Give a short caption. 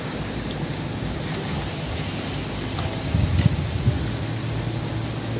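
Scattered sharp clicks and snaps of twigs and roots being cut and broken off a dug-up tree stump being trimmed as bonsai material, over a steady hiss.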